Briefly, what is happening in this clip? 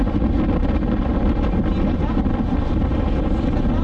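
2020 BMW S1000XR's inline-four engine running at a steady cruise, mixed with wind rush on a chest-mounted action camera.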